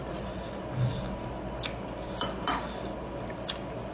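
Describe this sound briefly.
A person eating rice and jengkol by hand: chewing and mouth smacks with scattered sharp clicks.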